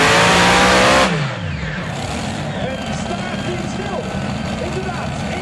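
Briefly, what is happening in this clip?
Multi-engine modified pulling tractors at full throttle pulling the sled. The engines rev up with a rising note and hold high.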